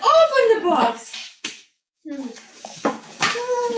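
A toddler's excited voice and a woman's voice. A few light knocks and handling noises follow as a small box is opened and picture cards are taken out.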